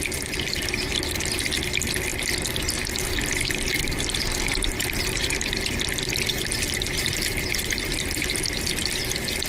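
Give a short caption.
Water trickling down the slate strips of a Kenroy Home Meander floor fountain and dripping onto the river stones in its basin: a steady splashing made of many small drips.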